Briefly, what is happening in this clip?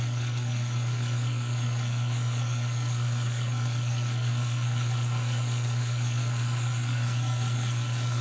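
Metal lathe running steadily with a strong low hum from its motor and drive, while the tool is fed along the spinning workpiece on a turning pass.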